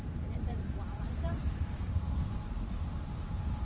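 Steady low rumble of the cargo ship McKeil Spirit's engine and propeller churning the water at close range while the ship manoeuvres through a turn, with a faint steady hum.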